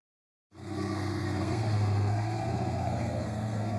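Lifted Chevy Blazer's engine running steadily at low revs, a deep even hum with no revving; the sound starts just under a second in.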